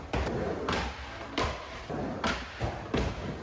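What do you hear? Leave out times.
Skateboard on a wooden mini ramp: a steady rolling rumble of the wheels, broken by about a dozen sharp clacks and thuds as the board hits the coping and lands.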